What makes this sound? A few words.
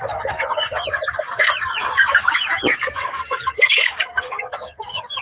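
chicken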